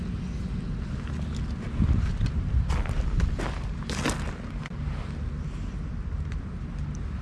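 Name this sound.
ambient noise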